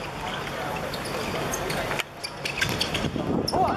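Voices of footballers and onlookers calling out during play, with scattered sharp knocks from the ball being kicked. The background level drops suddenly about halfway through, at an edit.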